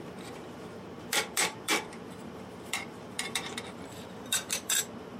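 Light clicks and clinks of small metal padlock parts knocking together as they are handled and fitted: three sharp clicks about one and a half seconds in, a few faint ticks, then three more near the end.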